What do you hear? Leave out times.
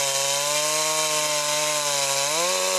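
Large Stihl MS 880 two-stroke chainsaw idling.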